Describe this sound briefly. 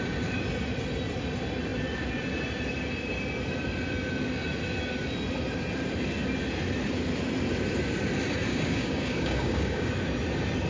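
Covered hopper cars of a freight train rolling steadily past: a continuous rumble of steel wheels on rail.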